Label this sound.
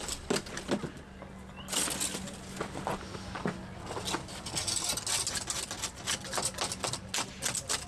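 breaking branches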